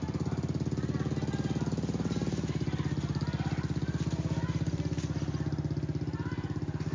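A small engine idling steadily, with a fast, even pulse, dropping out for a moment just after the start. Faint crinkling of a plastic bag being handled over it.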